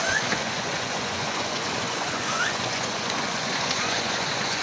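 Steady rushing of a small mountain stream spilling under a stone footbridge, with a couple of faint, short, rising chirps over it.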